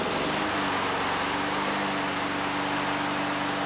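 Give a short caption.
Brand-new Honda HRN216 lawn mower's single-cylinder four-stroke engine (Honda GCV170), with automatic choke, pull-started and catching on the first pull.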